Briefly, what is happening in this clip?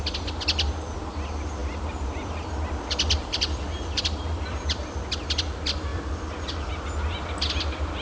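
Western bluebirds giving many short chirping calls, singly and in quick clusters, over a steady low rumble.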